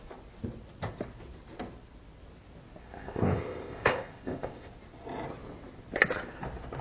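Light scattered clicks and knocks of plastic and metal parts handled at a computer case's drive bays while tool-less drive-bay clips are fitted, with two sharper clicks, one around the middle and one near the end.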